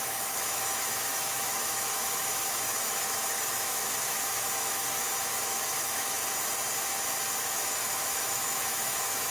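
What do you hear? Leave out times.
Steady mechanical whir with a constant thin whine and hiss, unchanged across the picture's cuts: an 8mm film projector's motor and mechanism running while the silent home movie plays.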